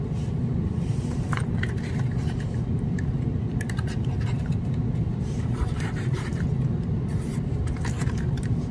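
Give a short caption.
Fingers handling a cardboard 3D-puzzle steam locomotive: irregular light scratches and clicks as it is turned over in the hand, over a steady low hum.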